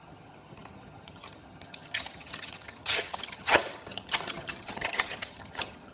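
Foil booster-pack wrapper crinkling as it is handled and opened: a quick run of sharp, crisp crackles starting about one and a half seconds in, loudest in the middle and dying away near the end.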